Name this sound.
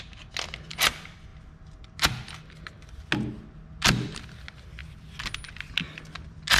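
cordless ratchet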